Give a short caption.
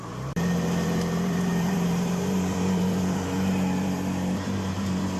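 1980 Hoover Senior Ranger U4014 upright vacuum cleaner switched on with a foot press on its hood: a click.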